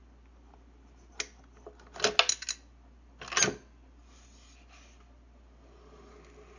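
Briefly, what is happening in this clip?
Cast iron mechanical bank, a Book of Knowledge reproduction of the Bird Feeding Nest bank, being handled and its parts worked: sharp metal clacks and knocks at irregular intervals, with quieter scraping and rubbing between.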